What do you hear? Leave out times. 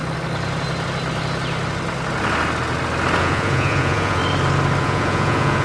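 Small motor of a miniature DIY model tractor running steadily.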